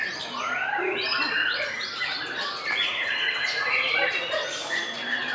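White-rumped shama (murai batu) singing: a dense, unbroken run of varied whistles and chirps, many notes sliding up or down, with a longer held whistle about halfway through.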